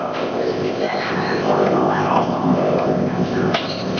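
Steady background din of a busy eatery: indistinct voices and room noise. A single sharp clink, a spoon against a ceramic bowl, comes near the end.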